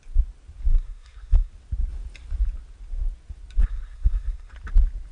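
Footsteps of a person walking, with low thumps about twice a second as the camera jostles at each step, and faint scuffing over them.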